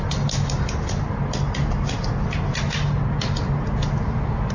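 Fingertips patting and tapping oiled facial skin in a Korean-style tapping face massage: a quick, irregular run of sharp clicks, several a second, over a low steady hum.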